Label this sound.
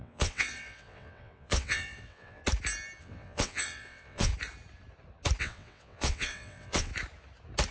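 gunshot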